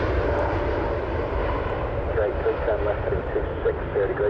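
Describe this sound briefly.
Cargolux Boeing 747-8F freighter's four GEnx turbofans at takeoff power through the takeoff roll and climb-out: a loud, steady jet roar with a whine that falls in pitch as the aircraft goes past.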